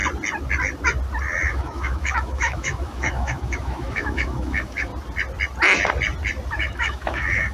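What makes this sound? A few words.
duck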